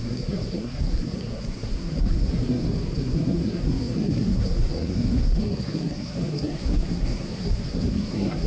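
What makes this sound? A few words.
thunder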